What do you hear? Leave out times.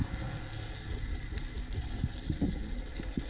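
Underwater camera audio: a steady low rumble of water moving over the housing, with scattered small knocks and faint ticks.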